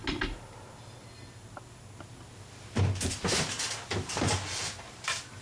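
Scattered clicks and knocks of small objects being handled on a workbench: a few near the start, then a busier run of knocks from about two and a half seconds in.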